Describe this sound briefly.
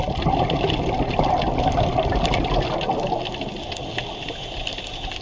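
Muffled underwater sound picked up by a submerged camera.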